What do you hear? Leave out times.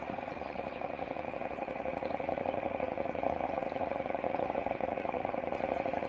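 Steady hum of an aquarium pump.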